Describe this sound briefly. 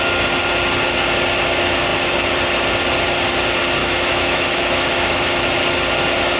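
Rebuilt Kitagawa S1243-28 rotary hydraulic cylinder running on a test stand with its hydraulic supply connected: a steady mechanical hum and hiss with several constant tones, unchanging throughout.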